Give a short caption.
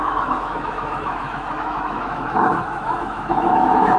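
TCM forklift engine running steadily under load as it carries and sets down a stack of steel plates. Several brief louder bursts stand out over it.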